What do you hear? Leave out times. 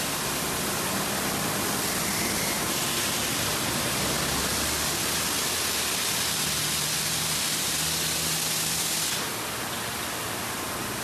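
D&S Quicksilver touchless car-wash gantry running: a steady machine hum with water spraying.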